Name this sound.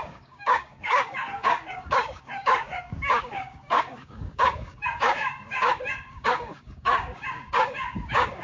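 dog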